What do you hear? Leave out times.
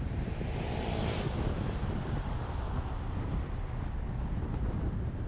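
Wind buffeting the microphone of a moving car, over a steady low road rumble.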